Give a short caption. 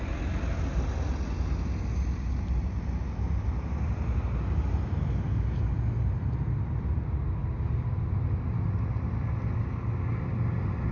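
Steady low rumble of a stopped commuter train's diesel locomotive running at the platform.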